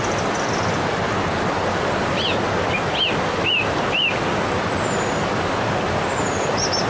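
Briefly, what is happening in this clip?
Several songbirds chirping and singing in short phrases and quick trills, scattered throughout, over a steady background hiss of outdoor noise.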